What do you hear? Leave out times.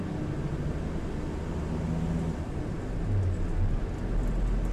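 Scania DC9 230 hp five-cylinder diesel of a Scania K230IB coach running under way, with road rumble; its engine note rises and falls several times.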